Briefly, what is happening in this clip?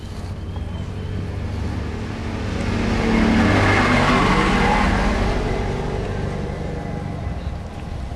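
A motor vehicle passes by on the road.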